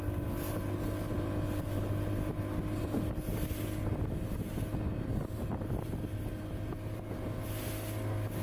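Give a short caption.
A small fishing boat's outboard motor running steadily.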